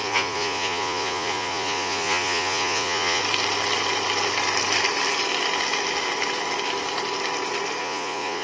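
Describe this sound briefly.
Induction cooktop running on low heat.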